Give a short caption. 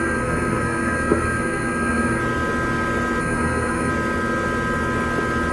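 A faint, steady electrical hum of several held tones, broken by a few short, sharp clicks of a metal electric lighter being handled.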